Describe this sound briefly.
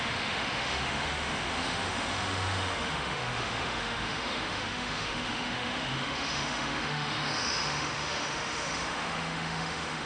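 Steady low rumble of vehicle engines.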